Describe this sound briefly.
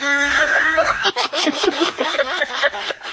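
Fart sounds: a short falling squeak.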